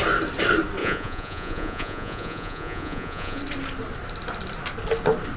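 Classroom murmur of students talking quietly to each other in pairs, with no single voice standing out. A short high-pitched beep repeats about once a second throughout, and there is a single sharp knock near the end.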